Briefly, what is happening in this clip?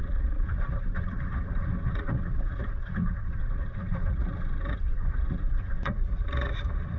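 Steady wind and water noise aboard a small boat: a continuous rough rushing on the microphone, with a few sharp knocks here and there.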